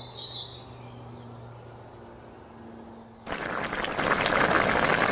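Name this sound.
pouring liquid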